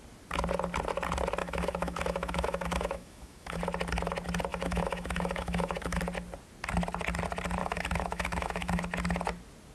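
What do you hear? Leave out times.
Typing on a NIZ x87 tenkeyless keyboard with electro-capacitive (Topre-style) switches.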